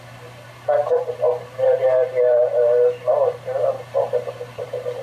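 A voice received over an amateur-radio FM repeater and played through a transceiver's speaker, narrow and tinny, with a pause of about a second near the start. A steady low hum runs underneath.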